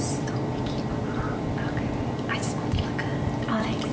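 Soft whispering and breaths from women, a few short hissy sounds over a steady low room hum.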